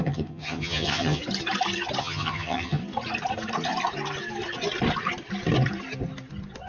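Tap water running into a stainless steel kitchen sink and splashing as a whole tilapia is rinsed and rubbed by hand in a bowl, with a few knocks against the bowl or sink. The rush of water eases about six seconds in.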